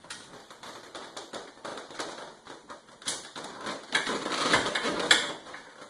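Clicks and taps of metal parts, with the rustle of fabric, as a lawn sweeper's metal hopper frame and its fabric bag are handled during assembly. The busiest, loudest stretch comes around the middle, and there is a sharp click near the end.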